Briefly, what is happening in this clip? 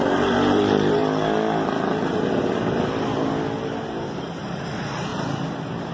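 A motor vehicle's engine passing close by on the street.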